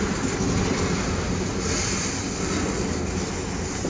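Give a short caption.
Loaded ethanol tank cars of a freight train rolling slowly past, a steady rumble with the clatter of wheels over the rail joints.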